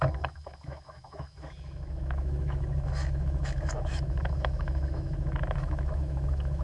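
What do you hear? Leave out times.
Scattered knocks and clunks of handling gear on a kayak.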